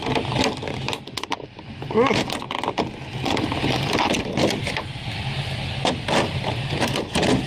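Clear plastic clamshell packaging crinkling and clicking in a string of short, sharp crackles as the pieces of a boxed action figure are handled and pulled from its trays.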